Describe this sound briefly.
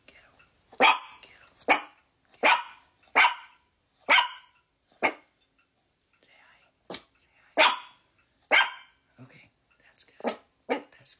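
A small Chihuahua-type dog barking: about fourteen short, sharp barks, some in quick pairs, with short pauses between.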